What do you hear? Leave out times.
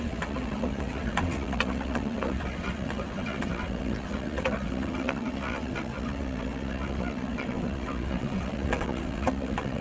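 Vehicle engine running steadily, heard from inside the cab while driving a rough dirt track, with frequent short knocks and rattles scattered throughout.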